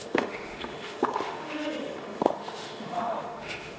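Tennis ball struck by racquets in a rally: a serve, then returns, three sharp hits about a second apart.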